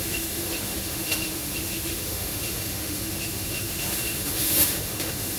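Steady low hum and rumble of background noise at a street-food stall, with a few faint clicks.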